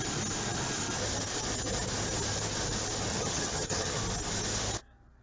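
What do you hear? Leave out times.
Military helicopter on a ship's flight deck running with its rotor turning.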